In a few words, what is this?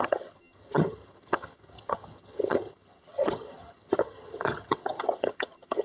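footsteps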